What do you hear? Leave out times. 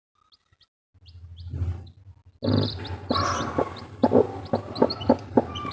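Newly hatched chicks peeping faintly in short high notes, nestled under a brooding hen.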